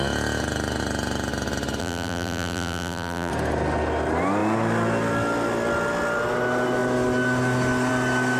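Two-stroke backpack leaf blower engine (a 540BT) catching on the pull and settling into a steady idle. About three and a half seconds in it revs up and holds a steady high speed, blowing.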